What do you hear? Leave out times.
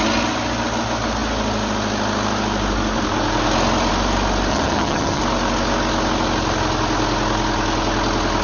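An engine starting.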